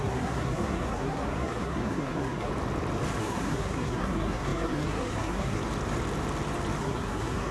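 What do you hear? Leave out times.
Motorboat under way: its engine running with a steady drone, water rushing past the hull and wake, and wind on the microphone.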